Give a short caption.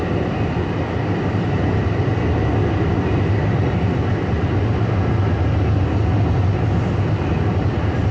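Steady road and engine noise of a moving car heard from inside the cabin: a constant low rumble of tyres on asphalt.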